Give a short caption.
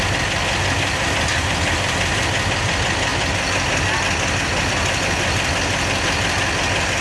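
Large engine idling steadily.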